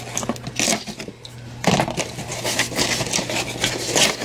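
Cardboard box being handled and its flaps pulled open: scattered scrapes and knocks, with one sharper knock about two seconds in.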